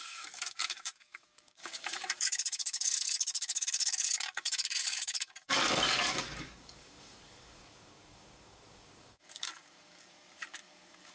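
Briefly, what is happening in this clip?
Makita angle grinder dressing the edges of a sheet-metal dustpan: a rasping hiss of disc on metal in several passes that break off abruptly.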